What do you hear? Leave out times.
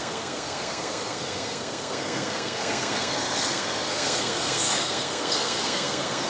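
Steady hiss of a water jet from a spray washer rinsing an orchid's roots and pot.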